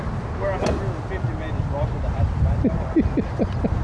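Golf driver striking a teed ball: one sharp click about a second in. About three seconds in, a quick run of short falling calls, several a second, from an unseen source.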